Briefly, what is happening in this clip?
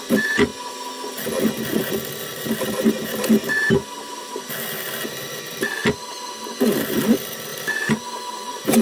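A DIY CNC engraving machine's stepper motors whining in stop-start moves, the pitch gliding up and down with the speed of each move, as the engraving bit traces a pattern across the glass back of a phone.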